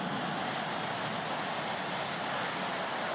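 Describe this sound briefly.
Velaro high-speed train speeding through a station without stopping.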